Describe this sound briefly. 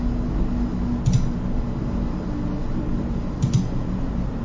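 Four faint, sharp clicks at uneven intervals over a low steady hum.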